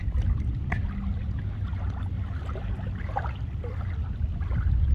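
Shallow water lapping and trickling over a gravel shoreline, with small scattered clicks and a steady low rumble underneath.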